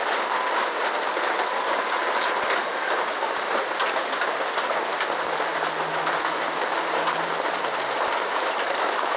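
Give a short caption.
Rain falling steadily on wet, puddled concrete: an even hiss of rain with many small, close raindrop splashes.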